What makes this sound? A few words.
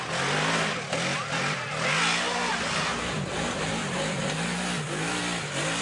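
UTV engine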